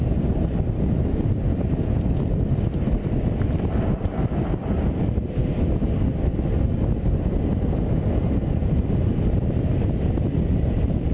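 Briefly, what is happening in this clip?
Car driven at speed on a race track, heard from a camera mounted on its flank: steady wind rush over the microphone mixed with tyre and engine noise, the engine pitch faintly rising and falling underneath.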